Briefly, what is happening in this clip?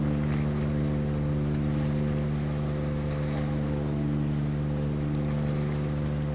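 Steady low drone of a ship's diesel engine, a hum of several even tones, over a light hiss of wind and water.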